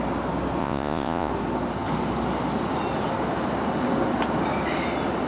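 Stadler diesel multiple-unit light rail train running away from the station, a steady engine and rolling-stock rumble. About four and a half seconds in, a brief high-pitched wheel squeal as it takes the curve.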